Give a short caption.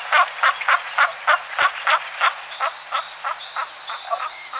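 A male black grouse displaying.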